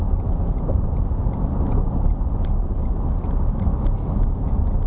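Steady low road and engine rumble of a car driving, heard from inside the cabin, with a few faint light ticks.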